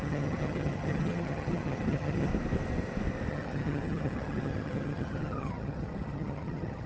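Wind buffeting the microphone of a helmet camera on a moving Honda Africa Twin CRF1000L, with the bike's 998 cc parallel-twin engine running underneath. A faint high whine slides down in pitch a little over five seconds in.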